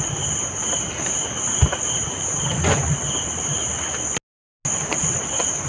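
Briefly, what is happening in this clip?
Steady chorus of insects, a continuous high pulsing trill with a fainter lower band, over faint rustling in the grass.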